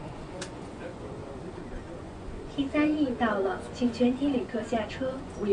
Chaoyang, Pekin, Chiny - Underground railway to national airport
Underground railway transport from national to international airport